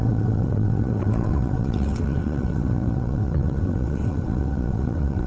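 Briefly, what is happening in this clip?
Outdoor ambience.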